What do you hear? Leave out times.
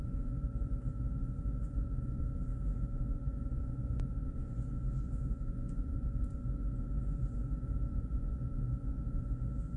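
Steady room hum: a low drone with two thin, even tones above it, and a few faint clicks.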